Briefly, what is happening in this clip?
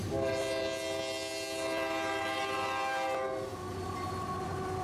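Freight cars rolling past with steady wheel clatter on the rails.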